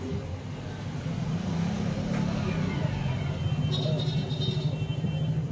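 Low road-traffic rumble that grows louder from about one and a half seconds in as a vehicle engine passes. A short burst of high tones comes about three and a half seconds in.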